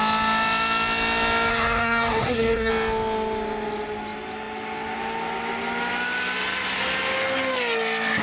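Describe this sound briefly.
Ferrari F355 Spider's V8 with a Capristo stage three exhaust, Fabspeed headers and high-flow catalytic converters, accelerating hard through the gears. The pitch climbs on each pull and drops at each upshift, with easing off between runs.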